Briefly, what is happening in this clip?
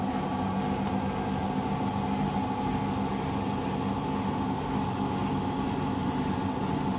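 Samsung EcoBubble front-loading washing machine running an empty quick-wash cycle.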